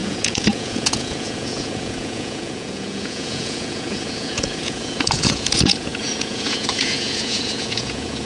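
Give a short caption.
Off-road 4x4 SUV engines running faintly at low speed, broken by several sharp knocks and clicks.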